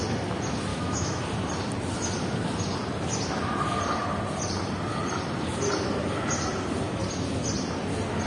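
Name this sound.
outdoor ambience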